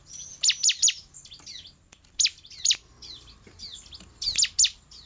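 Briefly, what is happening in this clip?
Bar-winged prinia (ciblek) singing.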